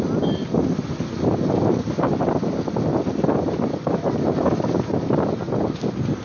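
Wind buffeting the microphone from a moving vehicle, a gusty, uneven rush over the vehicle's running and road noise.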